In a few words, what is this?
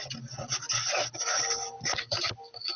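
paper rustling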